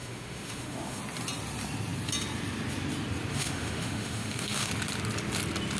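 Metal spoon scraping through dry sugar and jelly powder in a stainless steel pot, with a few sharp clinks of spoon on pot.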